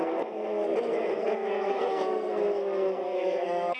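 Formula 3 race car engines running at high revs as two cars go through a corner together, the engine note falling slowly in pitch.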